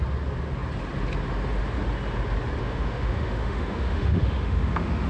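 Steady low rumble of road traffic, with a faint click about a second in.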